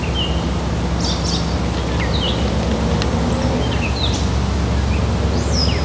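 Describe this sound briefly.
Steady low hum of an idling diesel passenger train, with birds chirping here and there over it.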